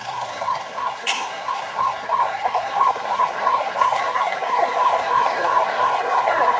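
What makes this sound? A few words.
cicada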